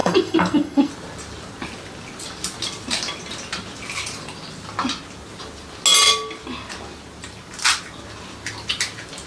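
Dishes clinking and tapping as pani puri is eaten: sparse light taps, with one loud ringing clink about five and a half seconds in.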